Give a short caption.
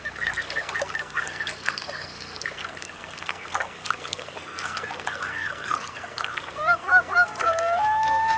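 Common loons calling over open water.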